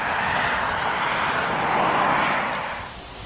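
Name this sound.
train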